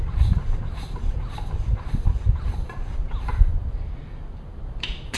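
Bicycle floor pump being worked at a tyre valve, with short strokes of air about two a second. Near the end come two short, sharp bursts of hiss.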